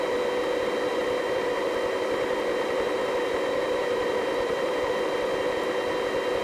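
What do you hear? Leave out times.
Turbine helicopter in a low hover with engine and rotor at operating RPM: a steady, unchanging whine of several tones over a loud rush of noise, heard from the cabin through the open door.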